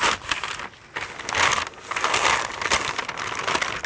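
Pink butcher paper rustling and crinkling in irregular bursts as it is folded and pressed down by hand to wrap a smoked ham.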